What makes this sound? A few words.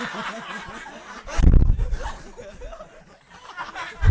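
laughter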